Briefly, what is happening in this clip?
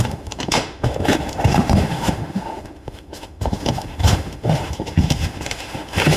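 A taped cardboard box being handled and opened by hand: irregular knocks, taps and scrapes of cardboard.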